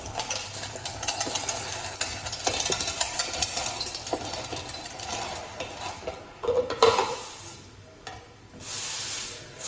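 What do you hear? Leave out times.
Meat grinder mincing raw meat: an uneven churning, squelching noise as the meat is forced through the screw and cutting plate, broken by a few sharp plastic knocks.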